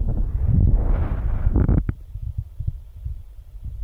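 Handling noise from a phone held by hand against a telescope eyepiece: rustling with a few sharp clicks that stop about two seconds in, then a faint low rumble.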